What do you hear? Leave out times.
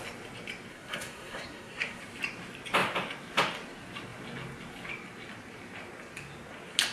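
A person chewing a mouthful of pizza: irregular soft clicks and wet mouth smacks.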